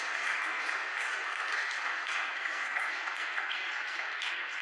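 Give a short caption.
Audience applauding steadily.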